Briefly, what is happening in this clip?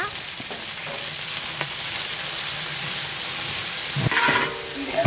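Sliced onions frying in hot oil with whole spices in a large metal pot, a steady loud sizzle. The onions are stirred with a long metal ladle that knocks against the pot a few times.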